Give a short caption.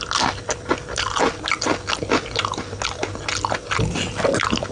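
Close-miked eating of Maggi instant noodles with bites into a raw green chilli: a steady run of sharp crunches and chewing clicks. A faint steady hum lies underneath.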